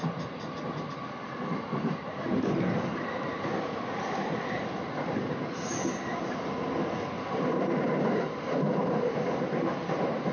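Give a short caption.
Electric commuter train running, heard from inside the carriage as it approaches a station: a steady rumble of wheels on rail under a faint steady whine.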